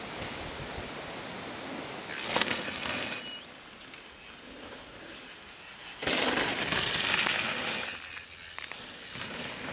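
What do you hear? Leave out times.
Downhill mountain bike ridden over a loose gravel trail: tyres crunching and skidding on gravel with the rattle of the bike, swelling in about four loud passes and fading between them over a steady hiss.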